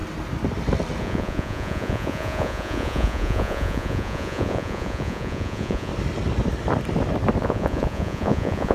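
Wind buffeting the microphone over a low, steady rumble of engines, swelling about three and a half seconds in, with crackling gusts near the end.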